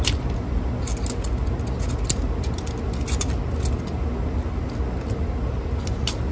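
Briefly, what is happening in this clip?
Scattered light clicks and ticks of plastic and metal parts as a cassette deck's tape transport mechanism is handled and its two halves are pressed together.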